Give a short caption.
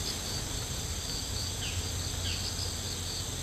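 Insects chirping: a steady high ringing underneath.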